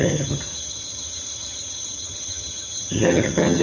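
A man's voice speaking, which stops just after the start and resumes about three seconds in, over a steady high chirring of crickets that carries on unbroken through the pause.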